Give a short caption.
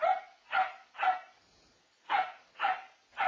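A dog barking.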